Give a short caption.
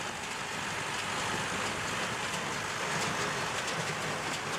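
Tractor engine running while it pulls a small square baler through rice straw, with the baler's pickup and plunger clattering in a dense run of clicks and rattles as it packs the straw into bales.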